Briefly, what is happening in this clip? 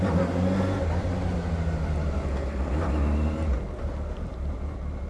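Honda CBR600RR's inline-four engine pulling the bike along at low speed. Its pitch rises in several short bursts of throttle and falls back between them.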